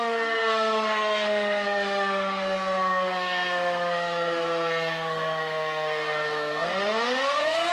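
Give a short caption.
E57 electromechanical siren sounding the fire-alarm signal during a test. It first winds down.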